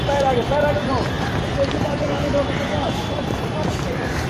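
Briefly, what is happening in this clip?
Footfalls of athletes running sprint drills, with faint, intermittent distant voices over a steady outdoor background noise.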